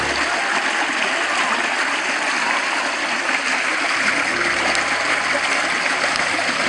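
Steady splashing and churning of water from a dense crowd of fish thrashing at a pond's surface.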